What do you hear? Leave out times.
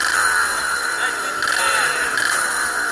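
Two-stroke kart engines running and being revved over and over, their rising whines overlapping with sharp blips of throttle.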